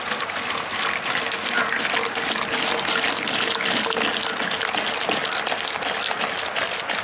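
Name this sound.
beer pouring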